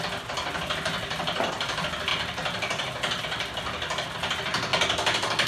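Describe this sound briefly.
Homemade electric-motor-driven magnet machine, its rotor assembly spinning inside an aluminium frame with a fast, even mechanical clatter.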